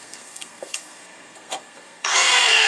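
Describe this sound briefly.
Stringing machine tensioning a racquet's main string: the string is drawn through with a brief rasp and a few clicks.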